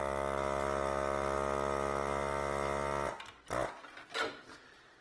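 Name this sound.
desoldering gun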